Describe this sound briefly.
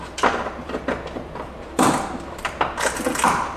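A handful of sharp knocks and clatters of hard plastic car parts being handled.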